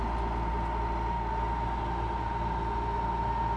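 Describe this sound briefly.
Samart Kaset Yont 'Giant' sugarcane harvester running steadily as it moves across the field. A constant high whine sits over a low engine hum.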